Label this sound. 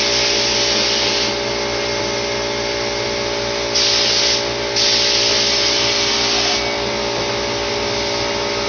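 spray gun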